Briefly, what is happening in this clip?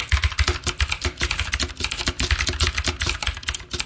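Typing on an aLLreLi K643 mechanical keyboard with Outemu blue switches.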